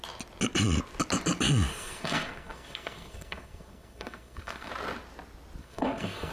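A rotary carpet-cleaning machine, switched off, being tipped back on its wheels and handled at its pad, with a burst of creaking and scraping about half a second in and a single knock near the end.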